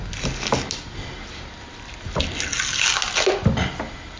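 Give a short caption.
Silver skin being peeled off the bone side of a rack of raw pork ribs.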